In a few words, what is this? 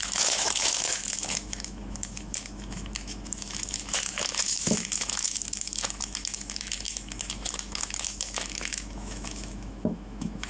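wrapper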